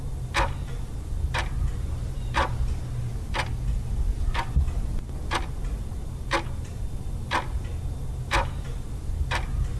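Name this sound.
clock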